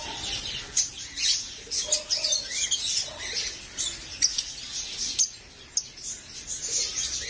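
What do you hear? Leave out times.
Masked lovebirds chattering: a constant stream of rapid, high-pitched chirps and squeaks.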